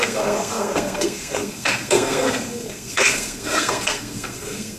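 Steel spoon scraping and clinking against a steel plate while scooping out a thick filling, with a few sharp metal clinks, the loudest about one and a half and three seconds in.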